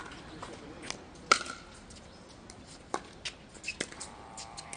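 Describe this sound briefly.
Pickleball paddles hitting a plastic ball, with the ball bouncing on the court during a rally: a dozen or so sharp, irregular pops.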